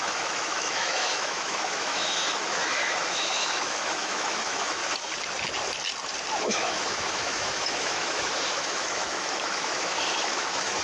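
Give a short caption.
Steady rush of flowing water.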